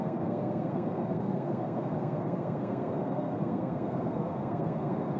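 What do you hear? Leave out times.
Jet airliner cabin noise in cruise: the engines and the air rushing past the fuselage make a steady, low, even rush with a faint constant hum, no change in level.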